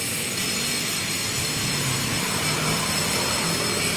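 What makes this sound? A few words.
machinery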